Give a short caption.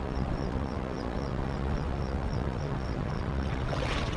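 Steady low rumble of wind on the microphone over river water.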